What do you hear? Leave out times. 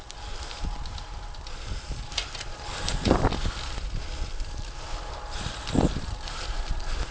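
Bicycle ridden over a rough gravel cycle path: a steady low rumble of tyres on loose stones, broken by a few jolts and rattles as the bike hits bumps in the broken surface.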